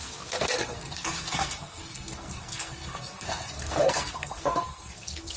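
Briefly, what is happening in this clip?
Water splashing and sloshing as chopped banana heart is washed by hand in a plastic basin at a kitchen sink, with knocks of a bowl against the counter.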